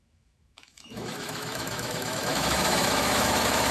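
Vintage Singer 15-91 sewing machine starting up about a second in and stitching a seam, building up to a steady run that grows louder over the first couple of seconds.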